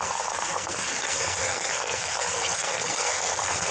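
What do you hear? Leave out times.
Raw aloo kachoris deep-frying in hot oil in a kadhai: a sizzling, crackling hiss.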